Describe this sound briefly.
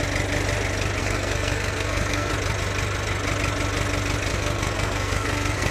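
Massey Ferguson 285 tractor's diesel engine running steadily under way, a constant low engine note with no change in speed.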